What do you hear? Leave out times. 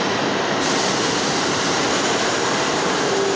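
Steady, loud subway train noise in an underground station.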